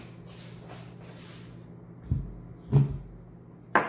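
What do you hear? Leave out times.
A few sharp knocks and a click from a hand handling a white-and-green plastic diffuser prototype on a wooden table, after some soft rustling.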